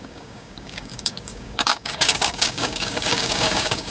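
Woven plastic sack being handled: a sharp crackle just under two seconds in, then a steady crinkling rustle as hands open and dig into it.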